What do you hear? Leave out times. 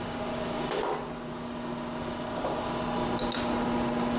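Burr being taken off the edge of a freshly milled copper vise jaw: metal scraping and rasping in long swelling passes, with a few sharp clicks, over a steady machine hum.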